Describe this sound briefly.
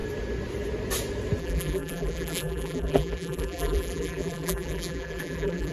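Steady hum of a large store's background, with a constant low tone, and a few light knocks and rustles as boxed ornaments on the shelf are handled.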